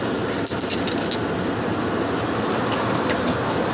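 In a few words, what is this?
metal clinks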